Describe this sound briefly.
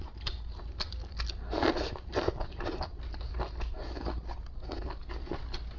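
Close-up mouth sounds of chewing and crunching cold-dressed shredded kelp salad, a run of short crisp crunches and wet clicks.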